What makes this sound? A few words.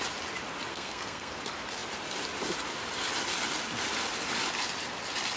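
leaf litter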